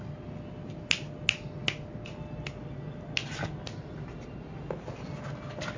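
Kittens scrambling in a cardboard box, their claws catching the cardboard in a few sharp clicks and scratches, three close together about a second in and three more about three seconds in, over a low steady hum.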